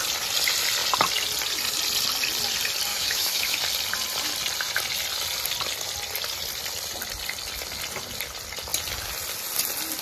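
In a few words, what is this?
frying onions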